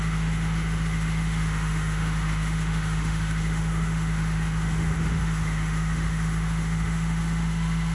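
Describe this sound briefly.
Mini bulldozer's engine running at a steady pitch.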